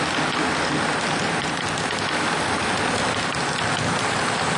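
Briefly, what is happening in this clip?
Cars of a long model train rolling along the track: a steady rush of wheel noise with a dense, irregular run of small clicks from the wheels passing over rail joints.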